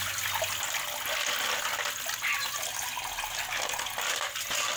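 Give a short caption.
Tap water pouring into an aluminium pot as hands stir and rub imbaw clams to rinse them, the shells clicking against each other and the pot.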